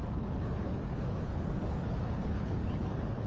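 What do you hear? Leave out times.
Steady low rumble of a car driving, heard from inside the cabin: tyre, road and engine noise.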